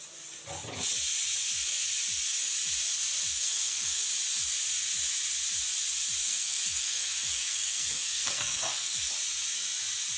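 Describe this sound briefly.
Aluminium stovetop pressure cooker whistling: steam jetting out past the lifted weight valve in a loud, steady hiss, a sign the cooker is at full pressure.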